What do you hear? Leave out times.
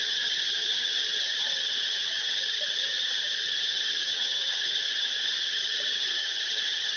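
Steady, unbroken drone of a forest insect chorus: a high-pitched band with a fainter, lower one beneath it, holding at an even level.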